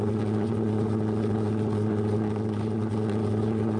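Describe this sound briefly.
Large homemade straight-tube valveless pulse jet engine running steadily on gasoline: a loud, continuous drone that holds one pitch.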